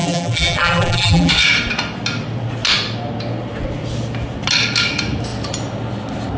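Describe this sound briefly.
Steel parts of an AK-47 clicking, clinking and scraping as they are handled and fitted together.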